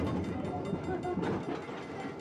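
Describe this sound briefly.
Open-air electric trolley car running along the track.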